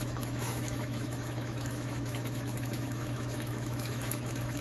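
Chicken roast sauce simmering and bubbling in a frying pan while a wooden spatula stirs through it, over a steady low hum.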